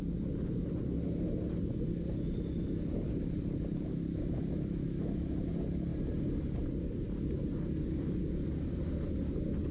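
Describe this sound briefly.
Yamaha MT-15's single-cylinder engine running steadily at riding speed, heard from the bike with heavy wind rumble on the microphone.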